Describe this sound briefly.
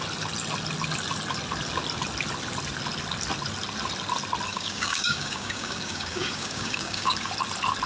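Water running and trickling from a garden hose onto brick paving while a wet puppy is lathered by hand.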